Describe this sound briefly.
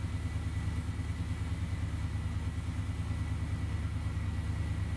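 A 1990 Chevy pickup's engine idling steadily, just started.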